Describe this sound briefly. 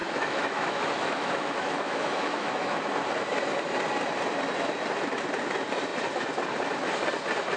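Empty coal cars of a long freight train rolling past with a steady rumble and clatter of wheels on rail.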